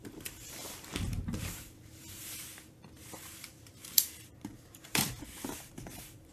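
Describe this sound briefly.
A taped cardboard case being cut open with a folding pocket knife and pulled apart: a string of clicks, scrapes and cardboard rustles.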